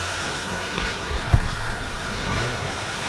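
Steady low machine hum with a fainter tone that wavers in pitch, and a single low thump about one and a half seconds in.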